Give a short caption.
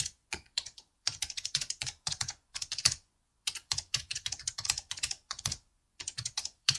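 Typing on a computer keyboard.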